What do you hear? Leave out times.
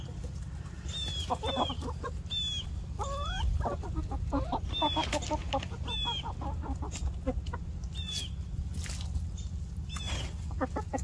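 A flock of backyard hens clucking and calling while they feed, with short high calls coming over and over and overlapping one another. A steady low rumble runs underneath.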